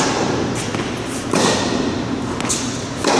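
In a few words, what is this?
tennis ball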